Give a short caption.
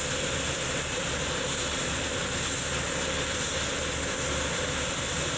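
Bell 430 helicopter running on the ground with its twin turboshaft engines and rotor turning.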